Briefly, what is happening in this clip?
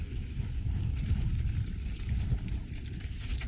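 Mountain bike ridden fast down a dirt singletrack: steady low rumble of tyres on dirt and wind on the action camera's microphone, with frequent clicks and knocks from the bike chattering over bumps.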